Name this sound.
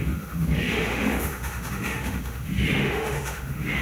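dog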